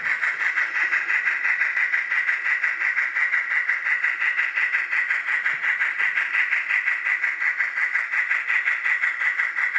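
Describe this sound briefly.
Model Union Pacific Big Boy steam locomotive running on a layout.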